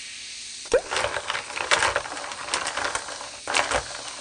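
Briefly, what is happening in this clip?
Carbonated water fizzing over ice in a glass, a steady bubbling hiss with small pops.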